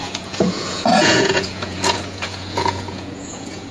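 A few light knocks and short scrapes: a metal snake hook knocking and sliding against a wooden box as a snake is lifted out of it.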